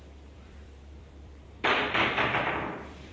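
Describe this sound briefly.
Boccette billiard balls clacking together on the table.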